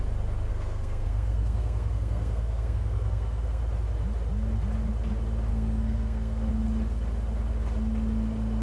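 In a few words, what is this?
drone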